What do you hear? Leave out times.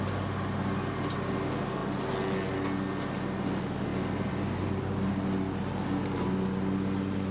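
Husqvarna YTH22V46 lawn tractor's V-twin engine running steadily under load while the mower deck blades cut through tall grass, ferns and brush, with scattered cracks and snaps as stems and sticks are chopped.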